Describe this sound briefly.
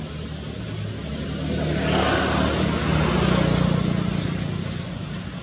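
A motor vehicle passing by.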